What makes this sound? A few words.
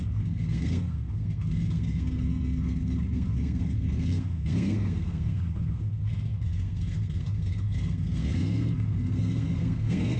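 car engine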